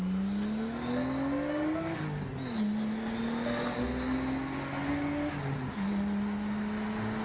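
A car engine accelerating through the gears: its pitch climbs, drops at an upshift about two and a half seconds in, climbs again and drops at a second shift about six seconds in, then holds steady.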